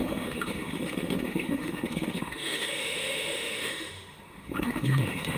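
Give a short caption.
A scuba diver breathing through a regulator underwater.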